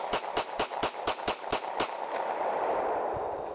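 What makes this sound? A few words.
pistol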